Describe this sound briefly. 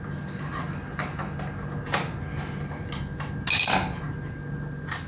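Small clicks of a screwdriver turning screws out of a plastic clothes-iron housing.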